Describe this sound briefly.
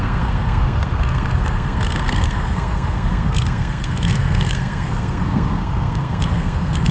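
Wind rushing over the camera microphone of a road bike descending at speed, with tyre noise on the asphalt. Scattered bursts of small crackling clicks come and go several times.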